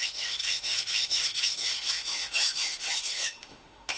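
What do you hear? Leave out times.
Hand-forged steel cleaver blade being sharpened on a flat whetstone.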